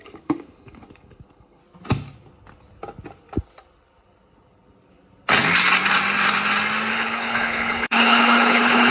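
A few sharp clicks and knocks, then an electric blender starts about five and a half seconds in, grinding chopped red chilies and ginger with water into a paste. It runs with a loud, steady whine, cuts out for an instant near the end and comes straight back at a slightly higher pitch.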